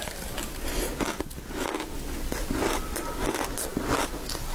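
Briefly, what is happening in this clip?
Shaved ice being bitten and chewed up close: a dense, unbroken run of sharp crunching snaps.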